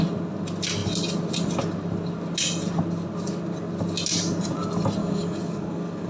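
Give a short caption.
Large raw shrimps being cleaned by gloved hands in a plastic basin: short, crisp crackles and snips of shell being broken and pulled away, about eight separate bursts.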